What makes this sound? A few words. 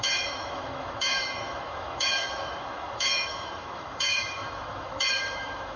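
crossing bell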